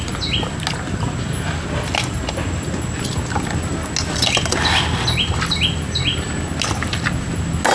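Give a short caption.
A bird calls in two runs of quick, falling chirps. Between them come scattered clinks and knocks of metal tongs against an aluminium wok.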